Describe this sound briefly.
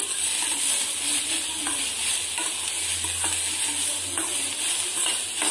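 Chopped capsicum and onion sizzling in a steel kadai as they are stirred and fried, with a steady hiss and sharp clicks and scrapes against the pan from time to time.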